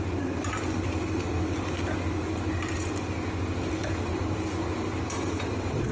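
Metal kitchen tongs clicking and tapping faintly against glass and ceramic plates as fried patties are lifted and set down, a few scattered clicks over a steady low hum.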